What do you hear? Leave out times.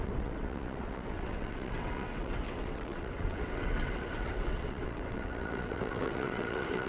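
Budd R32 subway trains running on elevated steel track: a steady rumble of wheels on rail with light clacking.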